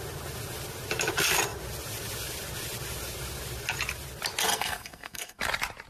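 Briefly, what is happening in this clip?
Plastic clicks and clatter of a cassette tape being handled and loaded into a Panasonic portable cassette recorder, its keys clicking, over a faint steady hum.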